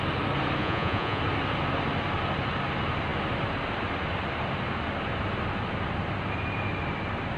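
Steady running noise of a rail work vehicle moving along the track, its engine running and wheels rolling on the rails, even in level throughout.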